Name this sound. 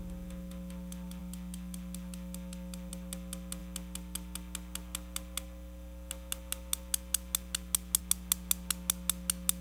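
ticking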